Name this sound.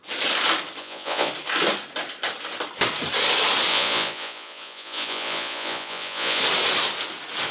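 plastic wrap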